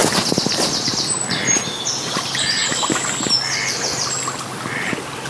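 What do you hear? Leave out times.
Springer spaniel puppy wading in shallow lake water: light splashing and water lapping around the rocks.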